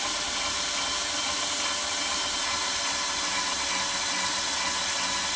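Bosch IXO cordless screwdriver running steadily at high speed, its hex-shank wood drill bit slowly boring into thick acrylic (Plexiglas). The fast, low-torque drive melts its way through the plastic, making a clean hole.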